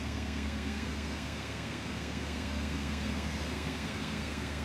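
Steady machinery drone in a wastewater treatment plant's headworks building, where incoming sewage is screened and the screenings compacted: a low hum over an even hiss that does not change.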